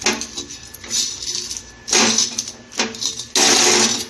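A pestle pounding and grinding roasted green chillies, garlic and rock salt in an iron tawa: a handful of separate knocks and scrapes, then a louder, longer rasp near the end.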